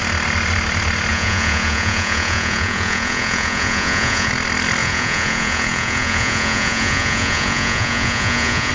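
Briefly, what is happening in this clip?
Briggs & Stratton Jr. Pro Gas Animal single-cylinder four-stroke kart engine running hard, heard on board the kart, its pitch falling and rising as it brakes and accelerates through the corners.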